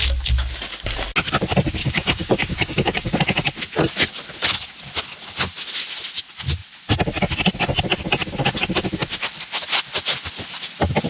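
Hatchet chopping and scraping bark off a log: a fast, uneven run of sharp chops and scrapes, broken by a short lull about halfway through. A low rumble fills the first second or so.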